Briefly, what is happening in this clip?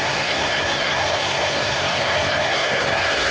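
Hand-held hair dryer blowing a steady rush of air.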